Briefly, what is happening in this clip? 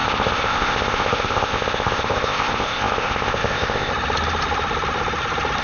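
iRobot Looj 330 gutter-cleaning robot running in a metal gutter, its drive and spinning auger making a steady motor whirr.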